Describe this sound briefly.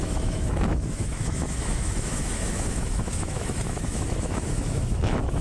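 Yamaha YZF-R25's parallel-twin engine running steadily as the motorcycle rides along, largely buried under heavy wind buffeting on the microphone.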